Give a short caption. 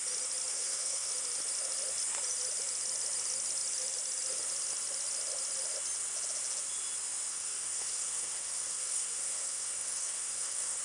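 3040 desktop CNC router running through a peck-drilling and milling cut, heard in time lapse: a steady high hiss with a wavering hum.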